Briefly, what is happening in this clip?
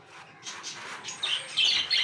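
Lutino Fischer's lovebirds chattering.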